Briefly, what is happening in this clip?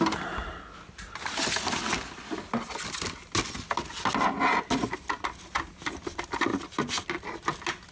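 Handling noises from connecting cables to a cable TV box: irregular clicks, knocks and scrapes of connectors and the plastic case.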